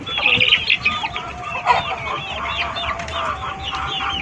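Backyard chickens calling: many quick, high cheeping calls overlapping one another, with clucking, and a drawn-out lower call through the second half.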